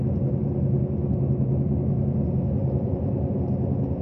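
Road and engine noise inside a moving Toyota's cabin: a steady low rumble.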